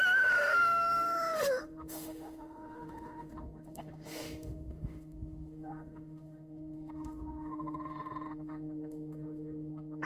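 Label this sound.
chicken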